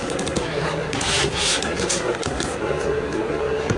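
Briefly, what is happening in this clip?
Computer keyboard keystrokes and clicks, a handful of irregular taps, as a CSS value is retyped and the page switched, over a faint steady hum.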